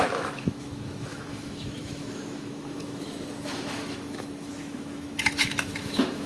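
Baby macaques wrestling on a tiled floor: a few light taps and scuffles, with a short run of sharp clicks about five seconds in, over a steady low hum.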